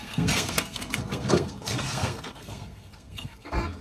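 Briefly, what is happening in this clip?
Irregular knocks and scrapes of a precast concrete lintel beam being handled, pushed up and slid against brick and scaffold planks.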